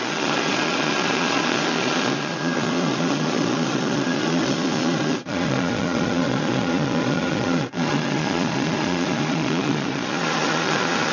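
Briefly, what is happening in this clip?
Suzuki DF300 V6 four-stroke outboard running steadily at speed, with a rushing hiss of wake and spray.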